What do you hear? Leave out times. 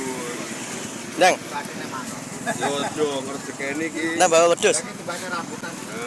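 People talking and calling out at an outdoor market.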